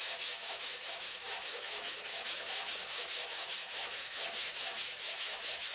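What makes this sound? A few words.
scrubbing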